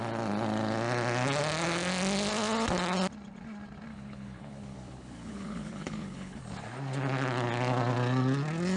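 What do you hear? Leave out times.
The Ford Puma Rally1's turbocharged 1.6-litre EcoBoost engine revving hard as the rally car is driven, its pitch falling and climbing again several times through the gears.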